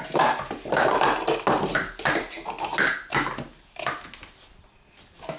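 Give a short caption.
Plastic Speed Stacks sport-stacking cups clattering rapidly as they are stacked up into pyramids and slid back down into columns.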